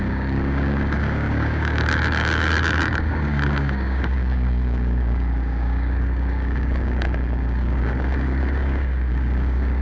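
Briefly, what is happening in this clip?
Go-kart engine running hard through a lap, its pitch rising and falling with the corners and straights over a heavy low rumble.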